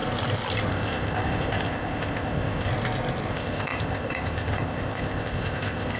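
Steady low hum of an electric fireplace space heater running, with a few faint ticks about three and a half seconds in.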